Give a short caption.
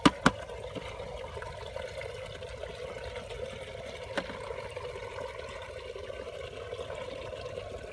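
Water trickling and dribbling steadily through wet mud.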